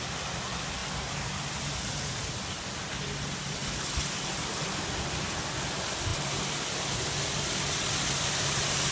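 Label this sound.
waterfall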